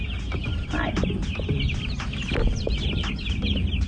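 A brooder full of young chickens peeping constantly, many high short cheeps overlapping. A single sharp knock cuts through about two and a half seconds in.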